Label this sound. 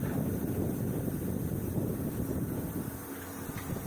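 machinery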